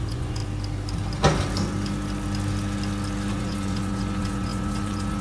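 Electric oven running with a steady hum, with faint regular ticking over it. A single sharp knock sounds a little under one and a half seconds in.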